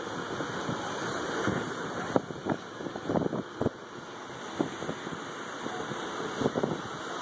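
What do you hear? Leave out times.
Steady rush of surf washing up the beach, with wind on the microphone, a backhoe's engine running, and short snatches of onlookers' voices.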